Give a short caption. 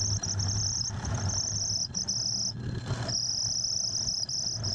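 Metal lathe running and turning an aluminium gas-cap part: a steady motor hum.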